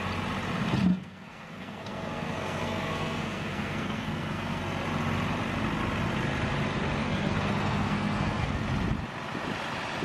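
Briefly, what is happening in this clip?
John Deere compact diesel tractor running a snowblower, the engine holding steady under load as the blower throws snow. The note shifts a few times.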